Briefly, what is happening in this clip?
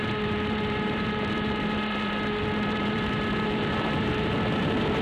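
Electric motor and propeller of an AXN Floater Jet RC foam plane running steadily in flight, a constant whine with wind rush, heard through the plane's onboard camera microphone.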